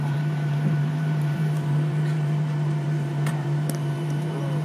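Cabin noise of a Boeing 737-800 taxiing: the steady drone of its CFM56-7B jet engines at idle, with a strong low hum and several fainter steady tones. A couple of faint ticks come about three and a half seconds in.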